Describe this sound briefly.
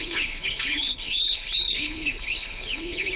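Doves cooing in a repeated series of low rising-and-falling notes, with small birds chirping and twittering over them.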